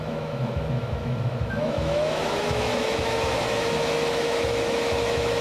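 Amplifier cooling fan spinning up about one and a half seconds in: a rising whir that levels off into a steady tone with a rush of air. It is switched on by the heatsink's thermal sensor, which is being heated with a soldering iron, a sign that the temperature-controlled fan circuit works.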